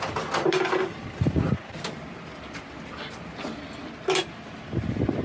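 Scattered metal clinks and knocks of hand tools against heavy metal parts: two sharp strikes, about half a second in and near the end, ring briefly, with low thuds between them.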